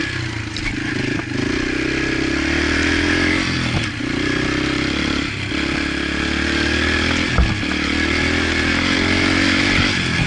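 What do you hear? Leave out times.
Yamaha TTR125 trail bike's single-cylinder four-stroke engine running while riding, its pitch shifting with the throttle.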